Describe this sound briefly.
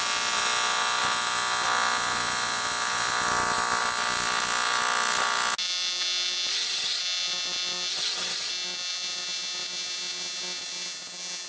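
AC TIG welding arc buzzing steadily as a single pass is run along aluminum plate with 1/8-inch filler rod.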